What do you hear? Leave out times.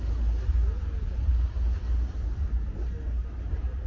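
Wind buffeting the microphone in a gusty low rumble, with faint voices of people in the background.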